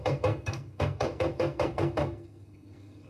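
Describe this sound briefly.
Upturned glass blender jar knocked repeatedly against the pot to shake out the last of the blended pepper.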